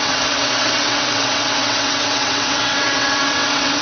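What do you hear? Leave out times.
Plunge router running steadily at full speed as it cuts into a hardwood board, a high whine over the noise of the bit, with dust extraction attached.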